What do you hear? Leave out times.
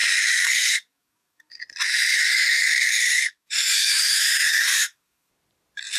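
A steel razor blade drawn back and forth across a water-soaked whetstone.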